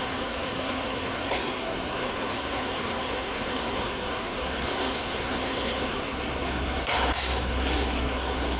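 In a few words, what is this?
nail file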